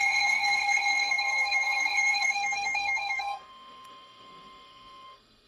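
Several weather alert radios sound their alarms together for a severe thunderstorm warning: a loud mix of steady and beeping high tones. Most cut off about three and a half seconds in, leaving one quieter steady tone that stops about a second and a half later.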